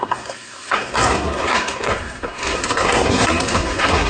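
Plastic baby walker rolling over a laminate floor: a knock about a second in, then a couple of seconds of rattling from its wheels and frame as it moves.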